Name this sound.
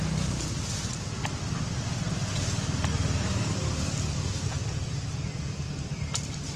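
background noise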